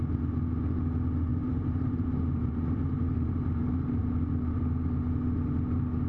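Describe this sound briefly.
Light aircraft's piston engine and propeller droning steadily at cruise, heard from inside the cockpit.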